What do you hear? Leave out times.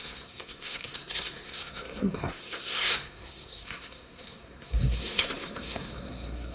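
Scissors snipping through construction paper, with the paper rustling and crinkling as it is handled.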